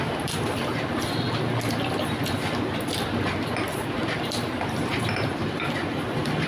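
Close-miked eating: wet chewing and lip smacks with scattered small clicks as fingers break apart a piece of fish on a plate, over steady background noise.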